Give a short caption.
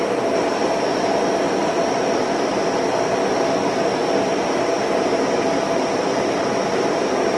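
Film projector running with a steady whirring hiss, holding two constant tones, one midrange and one high.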